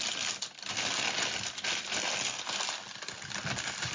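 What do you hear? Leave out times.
Paper wrapping and a thin plastic bag rustling and crinkling as items are unwrapped by hand, in long stretches with pauses.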